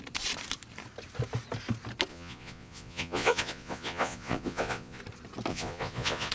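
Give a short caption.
Scattered clinks, rattles and plastic scraping from hand work, with tools and bolts being handled while the plastic body panels come off a motocross bike.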